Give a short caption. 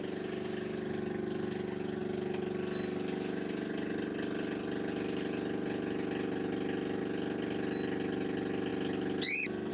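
Generator engine running with no exhaust fitted, a steady hum at an even pitch.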